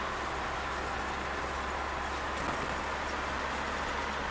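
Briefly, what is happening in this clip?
1936 Chevrolet pickup's transplanted 2.5L four-cylinder engine running steadily under way, with road and wind noise as heard from the cab.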